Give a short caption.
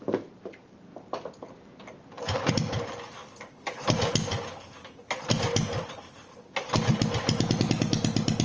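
Briggs & Stratton 5 hp single-cylinder four-stroke engine cold-started with its recoil pull cord: three short pulls that don't catch.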